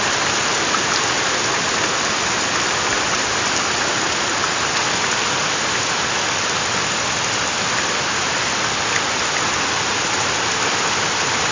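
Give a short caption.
Heavy rain pouring down on trees and vegetation.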